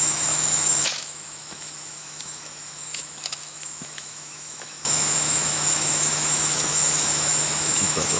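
Tropical forest insects trilling: a steady, high-pitched drone with a low hum beneath. It drops away between about a second and a half and five seconds in, leaving a quieter background with a few faint clicks, then comes back.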